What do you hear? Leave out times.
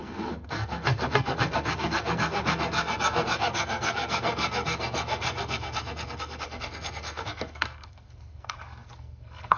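A few sharp knocks and taps of tools handled on a wooden bench.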